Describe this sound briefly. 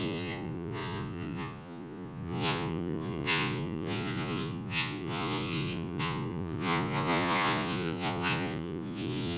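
Rapid, even fingernail tapping on the plastic packaging of a boxed doll.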